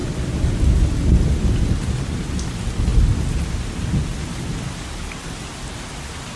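Low rolling rumble of thunder over a steady hiss of rain, swelling a couple of times and then slowly fading out.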